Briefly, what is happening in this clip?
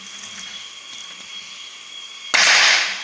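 Pneumatic nail gun driving a nail into the wooden boards of a beehive box.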